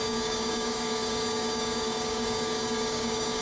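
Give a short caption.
A steady hum of several fixed tones.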